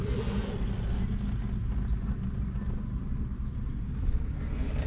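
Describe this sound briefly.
Steady low rumble heard inside a car's cabin, with a few faint handling rustles.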